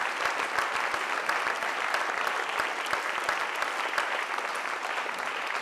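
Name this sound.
applause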